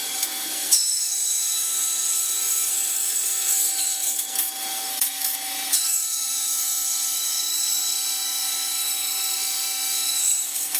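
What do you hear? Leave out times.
Spindle moulder (wood shaper) running, its cutter head spinning with a steady whine while wooden workpieces held in a clamping jig are fed past it. Rasping cutting noise comes and goes in several passes, broken by a few sharp clicks.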